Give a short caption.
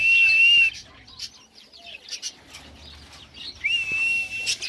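Caged budgerigars and other aviary birds chirping and chattering in quick, dense chirps.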